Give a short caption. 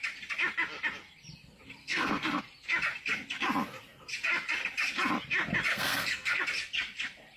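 Animal noises from a leopard confronting porcupines, coming as irregular clusters of short, rough bursts with brief quiet gaps between them.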